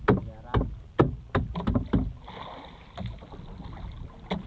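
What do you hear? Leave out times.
Small fishing boat at sea: irregular knocks and clatter against the boat.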